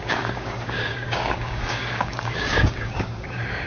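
Handling and movement noise around a large log: scattered light clicks and rustles, with one soft low thump a little before three seconds in.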